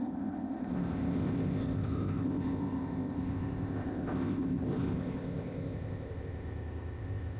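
Alexander Dennis Enviro400 double-decker bus heard from inside the passenger saloon while under way: a steady diesel engine and drivetrain drone with whining tones that shift in pitch, one falling slowly in the second half. The noise eases off a little near the end.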